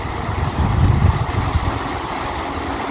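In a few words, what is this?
fountain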